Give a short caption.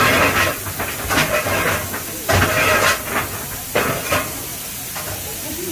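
1927 SACM 040 T steam tank locomotive standing still, with steam hissing in irregular gusts over a steady hiss. Its fire has just been coaled and steam is being raised.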